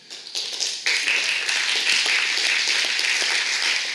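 Audience applauding, the clapping building over the first second, then holding steady and loud.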